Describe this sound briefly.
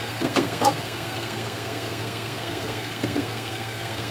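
A steady low hum.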